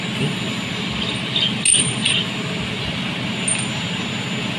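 Metal engine parts clinking as a connecting rod cap and bearing shell are handled: one sharp ringing clink about two seconds in and a lighter one just after, with a few faint ticks, over a steady low hum.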